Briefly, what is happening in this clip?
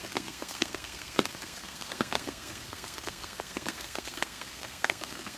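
Steady rain falling, with many sharp, irregular drops striking close by.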